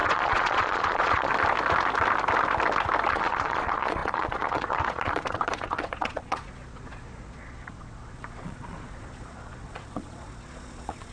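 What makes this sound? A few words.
applause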